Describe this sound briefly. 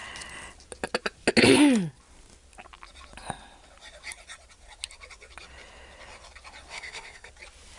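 Small paper pieces being handled with metal tweezers and a fine-tip glue bottle: soft rustles and small clicks.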